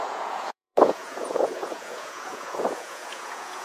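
City street traffic noise with wind buffeting the microphone in a few soft gusts; the sound cuts out completely for a moment just under a second in.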